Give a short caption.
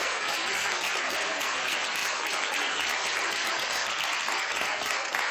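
Audience applauding steadily.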